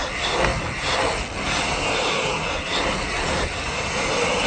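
Mountain bike riding a paved asphalt pump track: steady tyre noise on the asphalt mixed with wind rumbling on the rider-mounted camera.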